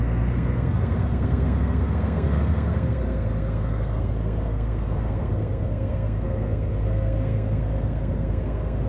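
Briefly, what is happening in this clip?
Scania N94UB single-decker bus heard from inside the saloon, its Scania DC9 9-litre five-cylinder diesel and ZF Ecomat automatic gearbox pulling the bus along.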